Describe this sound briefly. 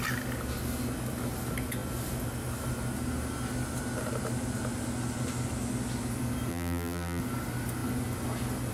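Self-serve bean-to-cup coffee machine running with a steady hum.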